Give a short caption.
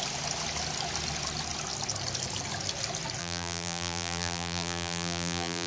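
Water trickling and splashing steadily down a rockery water feature.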